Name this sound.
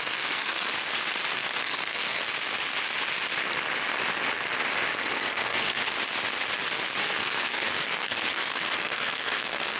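rain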